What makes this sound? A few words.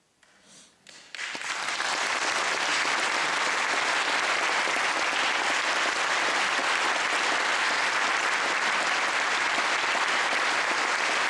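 audience applause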